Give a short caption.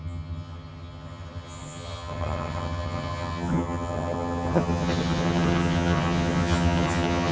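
TransPennine Express Class 185 diesel multiple unit passing close by on the rails.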